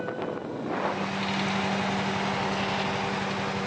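Petrol station fuel dispenser running as fuel flows through the nozzle into a scooter's tank: a steady pump hum over a hiss, starting about a second in.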